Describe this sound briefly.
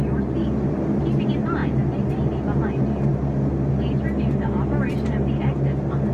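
Saab 340B+ turboprop engine and propeller running, heard from inside the cabin.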